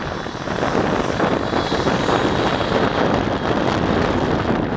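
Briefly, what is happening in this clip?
Steady, loud rush of wind buffeting the microphone of a Mobius action camera mounted on a moving bicycle.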